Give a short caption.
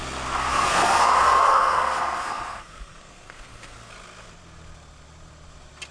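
AMC Eagle's engine revving in repeated surges as the four-wheel-drive car tries to pull out of soft beach sand where it is stuck.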